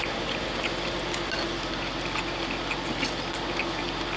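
Person eating oyakodon: soft chewing, with chopsticks clicking against the bowl a few times, over a steady low room hum.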